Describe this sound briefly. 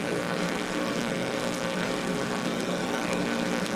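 Engines of winged micro sprint race cars running at a low, even speed under caution: a steady engine note that holds the same pitch throughout.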